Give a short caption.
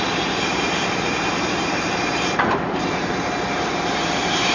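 Ferry's deck mooring winch running as the crew haul in a mooring line.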